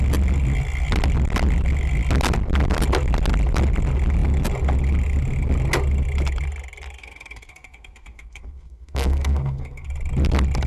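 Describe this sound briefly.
Heavy wind buffeting and rumble on a camera microphone riding on a cyclocross bike at speed over a dirt course, with frequent knocks and rattles from the bike over rough ground.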